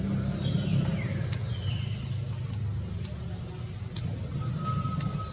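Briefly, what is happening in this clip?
Outdoor ambience: a steady low rumble under a constant high-pitched hum.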